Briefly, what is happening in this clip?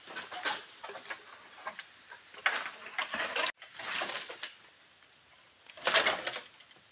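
Footsteps crunching through dry bamboo leaves and twigs, with rustling and a few sharp snaps, coming in irregular bursts separated by short pauses.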